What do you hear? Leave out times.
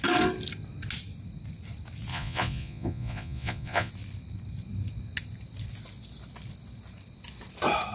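Foam packing wrap being handled and pulled off parts of a new stainless steel camp wood stove: a few sharp crinkles and light clicks.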